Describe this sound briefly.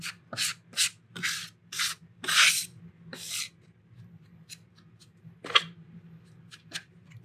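Metal bench scraper scraping and chopping flour and oil on a marble slab: many short, irregular scrapes.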